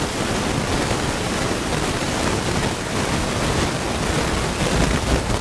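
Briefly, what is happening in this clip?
Steady, even hiss that does not change.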